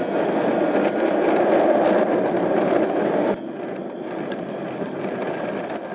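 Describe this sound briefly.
Subaru Outback driving over an unpaved track.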